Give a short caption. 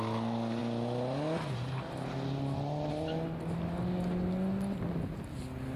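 Seat hatchback being driven hard around a race circuit: the engine revs rise and fall through the gears.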